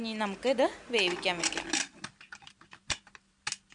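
A woman speaks briefly, then a pressure cooker's lid and weight are handled: a run of short metal clicks and knocks, the two loudest about half a second apart near the end, as the cooker is closed and its weight set on the vent.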